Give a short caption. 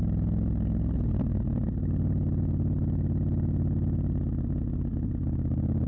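Triumph Scrambler 1200 XC's 1200 cc parallel-twin engine heard from the saddle, pulling through the gears, its pitch rising and breaking at each shift.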